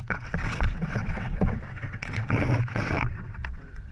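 Leafy branches brushing and scraping against a helmet-mounted camera in several rustling bursts, with sharp knocks, over the low steady idle of a dirt bike's engine. The rustling stops about three seconds in.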